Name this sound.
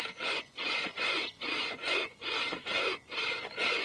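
saw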